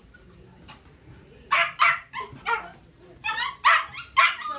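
Puppies barking at play: after a quiet start, a quick series of short, sharp barks begins just under two seconds in and runs on in quick succession.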